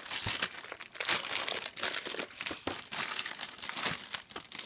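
Clear plastic bag crinkling and crackling continuously as it is handled and pulled off a boxed instrument.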